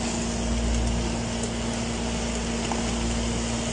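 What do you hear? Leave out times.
Spatula stirring and tossing instant fried noodles in a nonstick frying pan. Irregular clicks and scrapes against the pan come over a low sizzle.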